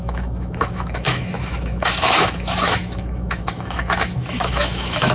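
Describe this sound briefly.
A Hot Wheels blister pack being opened by hand: plastic blister and cardboard card crinkling and rustling.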